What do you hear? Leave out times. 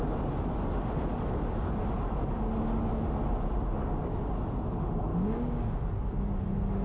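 Car driving, heard from inside the cabin: steady road and engine noise.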